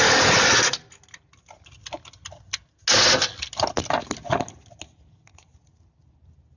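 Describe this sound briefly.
Milwaukee half-inch impact wrench hammering on the crank pulley bolt of a Honda D-series engine, trying to break the stubborn bolt loose.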